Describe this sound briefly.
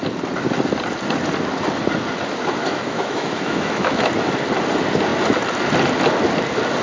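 Keihan electric train running on an elevated line: a steady rumble of wheels and running gear.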